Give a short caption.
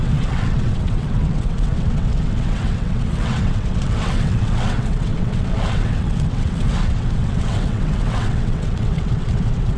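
Inside a car driving on a rain-soaked highway: steady low road and engine rumble with tyre hiss on wet pavement.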